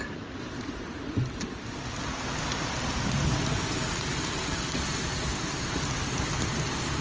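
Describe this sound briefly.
Bacon sizzling in a hot cast iron skillet.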